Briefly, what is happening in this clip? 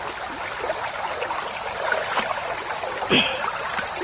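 Shallow stream running steadily, with water splashing as a person wades through it; the splashes come in several swells.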